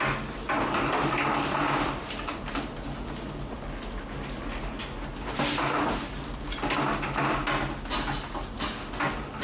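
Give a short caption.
Rats scrambling over a wire-mesh lid and glass tank.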